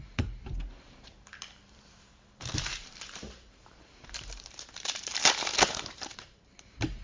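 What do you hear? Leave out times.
Football trading cards and their plastic pack wrappers being handled.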